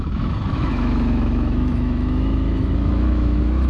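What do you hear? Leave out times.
Motorcycle engine running steadily under way on a rough dirt trail.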